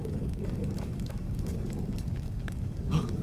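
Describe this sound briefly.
Small fires crackling, with scattered pops over a steady low rumble.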